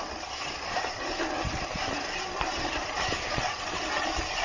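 Gravel bike rolling over a rough trail, with steady noise from the bike and a few low knocks from bumps in the middle. A disc brake rotor is rubbing, which makes the bike noisy: the rotors have snagged.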